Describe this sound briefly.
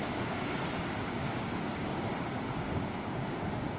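Flash floodwater rushing down a dry riverbed, a steady rush of water, with wind on the microphone.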